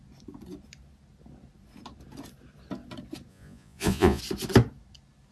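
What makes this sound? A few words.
plastic bag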